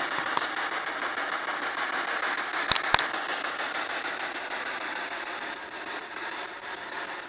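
Handheld ghost-hunting spirit box sweeping through radio frequencies: a steady hiss of radio static broken by a few sharp clicks, two of them loud about three seconds in.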